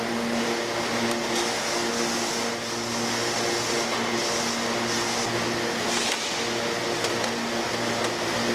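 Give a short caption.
Steady hum of food-factory machinery and ventilation: a low droning tone with a hiss over it, and a few faint clicks.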